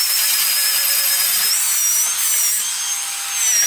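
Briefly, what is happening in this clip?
Angle grinder grinding on a steel buggy axle, its high whine dropping in pitch each time the disc is pressed into the metal and rising again as it eases off.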